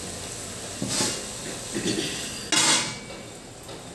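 A stainless-steel lid being set onto a metal cooking pot: a couple of light metal knocks, then a louder clank with a short ring nearly three seconds in as the lid lands.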